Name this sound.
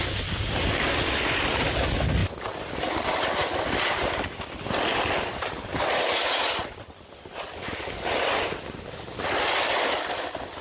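snow scraping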